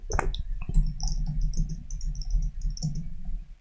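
A few faint clicks from a computer mouse and keyboard as someone works at a computer, the loudest just before the end.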